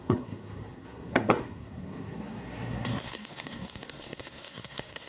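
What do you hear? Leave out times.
Stick (shielded metal arc) welding on steel angle bar: after a few sharp knocks.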